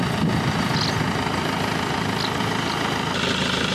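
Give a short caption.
Small van's engine idling steadily, a low continuous rumble.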